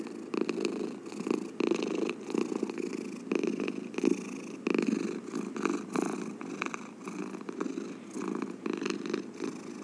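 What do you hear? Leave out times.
A domestic cat purring steadily, a continuous low rumble that swells and eases.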